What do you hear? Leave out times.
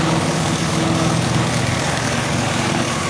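Grass chopper (pencacah rumput) driven by a small stationary engine, running steadily under load while green grass stalks are fed in and cut to fodder.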